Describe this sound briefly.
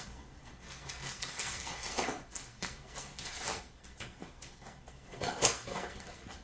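Foil wrappers of hockey card packs crinkling and tearing as packs are pulled from a cardboard retail box and ripped open, in short irregular rustling bursts.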